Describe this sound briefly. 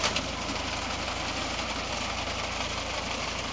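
Tractor engine running steadily while driving a three-point-mounted, PTO-driven reaper binder, with sharp clicks and clatter now and then.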